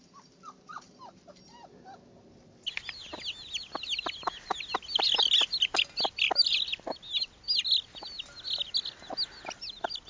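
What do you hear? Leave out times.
Young chicks peeping in a dense flock: many sharp, quickly falling cheeps overlapping. Before it come a few faint puppy whimpers.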